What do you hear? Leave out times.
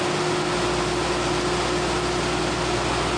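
Off-road vehicle driving slowly over a rough dirt trail, heard from inside the cab.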